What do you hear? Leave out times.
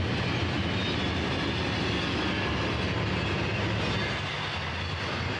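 Union Pacific double-stack container train approaching and passing.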